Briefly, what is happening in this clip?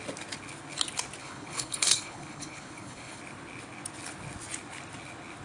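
Scattered light clicks and clinks of metal binder clips and a zipper pull being handled while fabric lining is smoothed and clipped in place.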